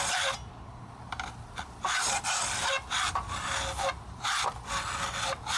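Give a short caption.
Hacksaw cutting through the sheet-metal shell of a scooter muffler.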